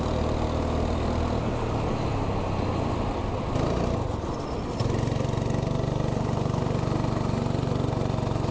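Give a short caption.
Go-kart's small single-cylinder engine running hard, heard close from the driver's seat.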